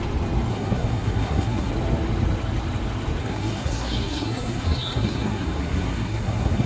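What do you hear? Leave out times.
Small birds chirping on and off over a steady low rumble.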